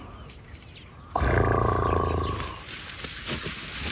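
A young African elephant gives a loud, low roar-like call that starts abruptly just over a second in and lasts about a second and a half, followed by rustling of bush.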